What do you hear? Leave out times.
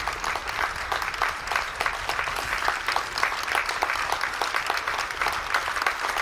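Crowd applauding steadily just after a brass band has stopped playing.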